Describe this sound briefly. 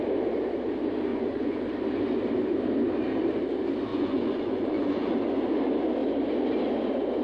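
HO scale model freight cars rolling past on the track: a steady rumbling rattle of small wheels on the rails.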